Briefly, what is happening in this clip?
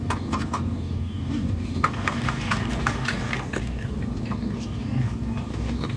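Small splashes and drips of shallow water as sea urchins are rinsed and handled by hand.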